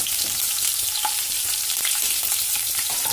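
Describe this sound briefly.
Slit green chillies, garlic and mustard seeds sizzling in hot oil in a nonstick kadai for a tempering, with scattered sharp clicks and pops.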